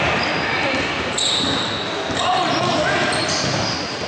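Sneakers squeaking on a hardwood basketball court in a gym, in several sharp high squeals, with shouting voices from about halfway in.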